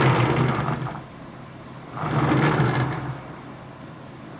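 A plastic turntable rumbling and scraping as it is turned by hand in short pushes, twice and starting a third near the end, about two seconds apart.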